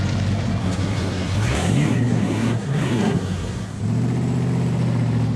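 Cobra-style roadster's engine idling, blipped twice about one and a half and two and a half seconds in, then pulling away under steady throttle and fading near the end.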